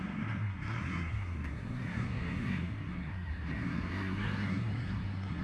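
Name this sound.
ATV engine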